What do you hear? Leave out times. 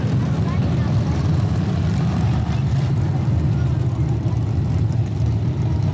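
A field of dirt-track modified race cars running at speed together, their engines making a loud, steady drone.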